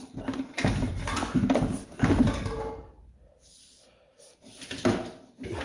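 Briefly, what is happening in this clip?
Rattling and knocking of a sewer inspection camera's push cable and head being worked through a drain line.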